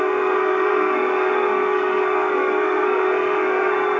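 Locomotive air horn sounding one long, steady blast, a chord of several held tones, as a warning on the approach to a grade crossing.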